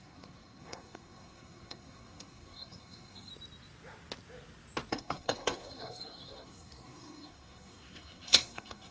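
Knocking on a house's front door: a quick run of about six sharp raps a little after four and a half seconds in, then one louder sharp click near the end.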